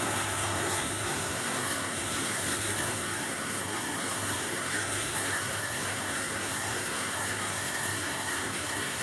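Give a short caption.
Rice combine harvester running steadily while cutting standing rice, a constant engine hum.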